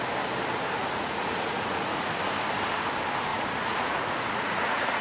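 Steady road traffic noise from cars driving through an intersection: an even, continuous hiss of tyres and engines with no single car standing out.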